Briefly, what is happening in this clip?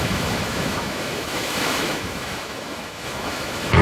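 Ocean waves washing with wind noise.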